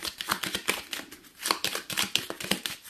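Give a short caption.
A deck of Lenormand cards being shuffled by hand: a dense run of quick, papery clicks and flicks, broken by a few short pauses.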